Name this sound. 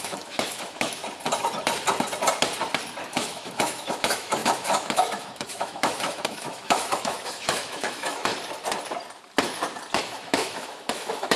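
punching bag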